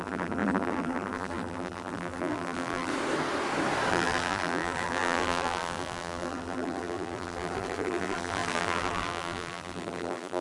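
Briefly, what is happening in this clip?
Jet roar from a formation of F-15J fighters flying overhead, from their twin turbofan engines.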